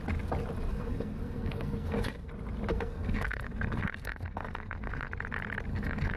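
Wind on the microphone and tyre rumble of a moving bicycle, with scattered clicks and knocks from bumps. About three seconds in, a dense rattle sets in as the bike rolls onto brick pavement.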